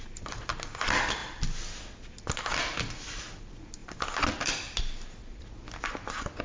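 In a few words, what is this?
playing cards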